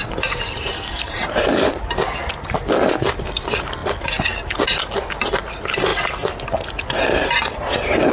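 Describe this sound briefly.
Metal chopsticks clinking and scraping against a stainless steel pot, mixed with the slurping and chewing of sweet potato vermicelli noodles, in many short irregular bursts.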